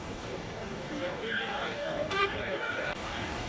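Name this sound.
vehicle horn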